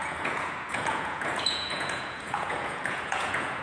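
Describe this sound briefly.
Table tennis balls clicking off paddles and tables in rallies on two tables, a quick run of sharp ticks. Some hits ring briefly with a short, high ping.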